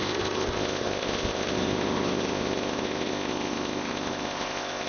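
Snap-on pneumatic air hammer with a chisel bit cutting through a pickup truck's steel bed-side panel, a steady rapid buzzing chatter that stops just before the end.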